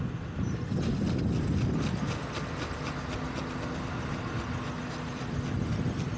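Wind buffeting the microphone as a low rumble, in gusts that are strongest about a second in. From about a second in, a fast, even ticking runs over it.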